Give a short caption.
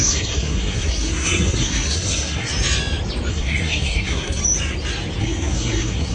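Many small winter songbirds chirping and calling, a busy run of short chirps over a steady outdoor hiss.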